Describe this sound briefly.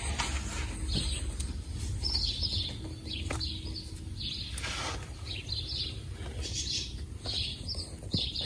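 Small birds chirping.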